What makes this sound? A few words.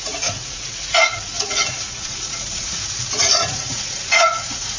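spatula stirring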